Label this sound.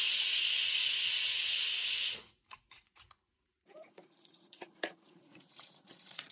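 cookware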